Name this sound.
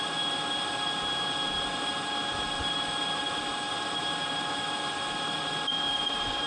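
lathe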